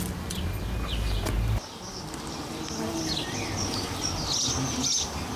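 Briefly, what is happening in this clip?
Small birds chirping over a faint outdoor background.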